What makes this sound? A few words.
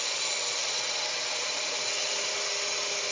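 power tools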